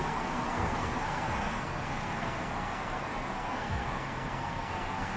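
Steady outdoor background noise: an even hiss with an uneven low rumble, like distant traffic or wind.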